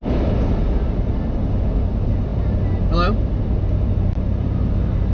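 Steady low road and engine rumble heard inside a moving pickup truck's cabin, with a short voice-like sound about three seconds in.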